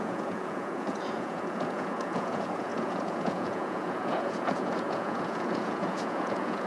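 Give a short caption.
Steady road and tyre noise heard from inside a moving car's cabin.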